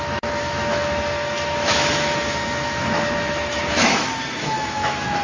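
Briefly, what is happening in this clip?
A steady machine whine made of two held tones.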